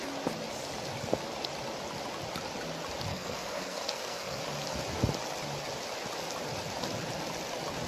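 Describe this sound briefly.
Steady rain falling, an even hiss with a few sharper ticks of single drops landing close by.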